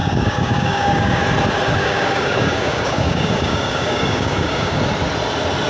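An electric locomotive goes by at the start, then the wagons of its container freight train roll past close by. The wheels on the rails make a steady rumble, with a faint whine about a second in.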